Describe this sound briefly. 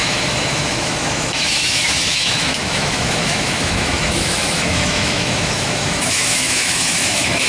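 Automatic sheet-metal feeding, straightening, shearing and stacking line running: steady rumble of rollers and chain conveyors, broken by several short bursts of compressed-air hiss from the pneumatic stacker.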